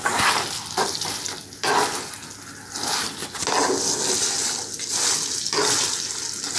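Hot sugar syrup bubbling and sizzling in a non-stick pan as fried maida pieces are stirred through it with a wooden spatula, in uneven strokes. The syrup is at the one-string stage, coating the pieces.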